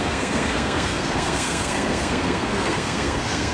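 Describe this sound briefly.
Freight cars of a long CSX manifest train (tank cars, boxcars and covered hoppers) rolling steadily past, steel wheels running on the rails.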